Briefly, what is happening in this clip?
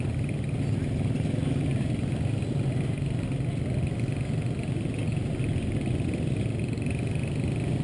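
Small motorbike and scooter engines running at low speed in a slow-moving queue, the nearest one close to the microphone and steady.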